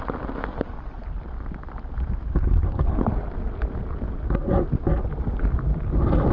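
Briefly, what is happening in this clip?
Water rushing and sloshing around a submerged camera: a dense, muffled noise with a strong low rumble and scattered knocks.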